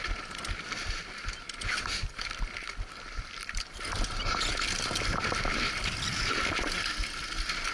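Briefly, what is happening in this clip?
Mountain bike rolling fast down a dry dirt singletrack: tyres crunching over dirt and stones, with constant irregular rattling and clattering from the bike over the bumps.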